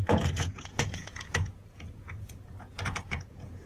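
Small irregular clicks and taps of a screwdriver and the plastic parts of a small breaker box as it is put back together, most of them in the first second and a half and again around three seconds in.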